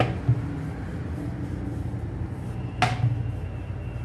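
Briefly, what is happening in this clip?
Wooden rolling pin working a sheet of dough on a wooden rolling board, with a couple of sharp wood-on-wood knocks.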